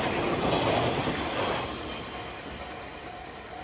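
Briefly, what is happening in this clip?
413-series electric train passing over a level crossing.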